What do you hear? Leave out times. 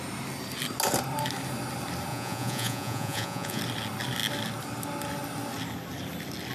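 Thin metal pick scraping and clicking against an iPhone 11's broken back glass and adhesive as the glass is pried away from the housing.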